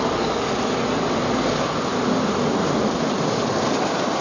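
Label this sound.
steam train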